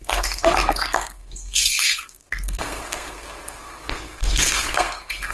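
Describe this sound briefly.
Silicone spatula stirring and scraping a soft almond-cream batter of creamed butter, sugar and beaten egg around a glass bowl, in irregular wet squishing strokes.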